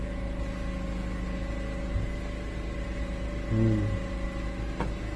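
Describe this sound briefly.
Steady machine hum with several fixed tones running evenly throughout, over a wok of stew being stirred.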